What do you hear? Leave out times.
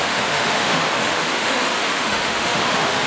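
Ocean surf: small waves breaking and washing up the beach as white foam, a steady wash of noise.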